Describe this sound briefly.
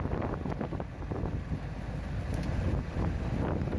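Wind buffeting the microphone of a vehicle driving along a rough dirt track, over a low engine rumble, with frequent short knocks and rattles.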